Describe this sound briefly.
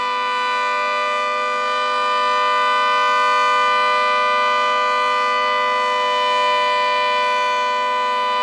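Federal Signal 2T22 dual-tone rotating electromechanical warning siren sounding a steady alert: a loud chord held at a constant pitch that swells and eases slightly in loudness as the rotating head sweeps past. This is the steady alert signal sounded for a tornado drill.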